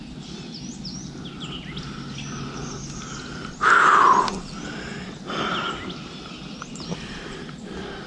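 A dog whining: one loud whine about three and a half seconds in that slides down in pitch, then a shorter, fainter one a couple of seconds later, the dog restless and wanting to move.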